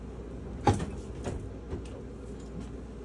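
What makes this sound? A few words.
knock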